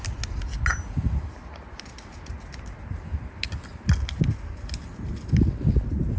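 Metal spoon scooping baking powder out of a paper packet into a small plastic cup: quiet, scattered clicks, scrapes and soft taps, with a sharper click about half a second in.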